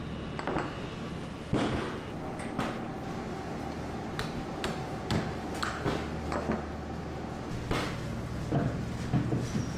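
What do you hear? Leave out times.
Meat cleavers chopping through pig carcass bones (ribs and backbone) on plastic cutting boards.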